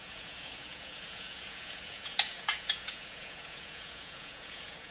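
Beef slider patties sizzling steadily in a pan, with three sharp clicks a little under halfway through.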